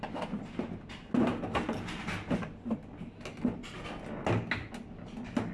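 Plastic clicks and knocks as the snap-clipped side cover of a Fuji Xerox DocuPrint CM225 printer is pried loose with a test-pen screwdriver, the clips giving way. The sharpest snaps come about one and a half seconds in and near the end.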